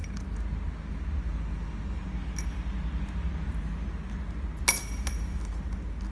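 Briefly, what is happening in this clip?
Metal coins clinking against a small glass bowl as a sun conure picks them out with its beak and lets them drop.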